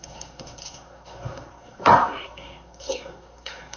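Close-miked handling of a plastic ice cube tray of ice: light clicks and taps, then one loud sharp crack about two seconds in.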